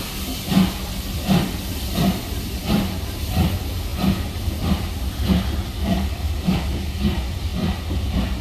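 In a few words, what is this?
steam locomotive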